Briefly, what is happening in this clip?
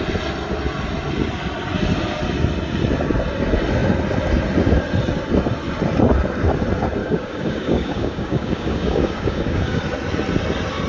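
Kubota tractor's diesel engine running steadily while plowing.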